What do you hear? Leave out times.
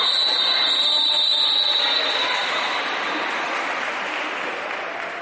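Ambient sound of an indoor futsal match in an echoing sports hall: a general wash of players' and spectators' voices and play.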